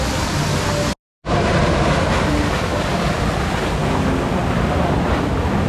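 Steady rushing and splashing of water in a hot-spring pool, with a small waterfall pouring into the pool. The sound cuts out for a split second about a second in, then resumes.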